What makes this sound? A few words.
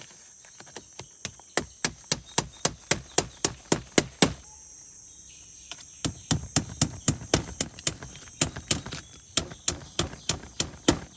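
chopping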